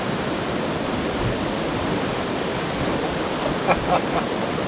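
Ocean surf washing steadily against a sandstone rock shelf, with wind buffeting the microphone.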